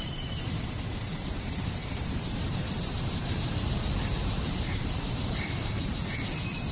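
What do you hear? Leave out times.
Tropical rainforest ambience: a steady high-pitched insect drone.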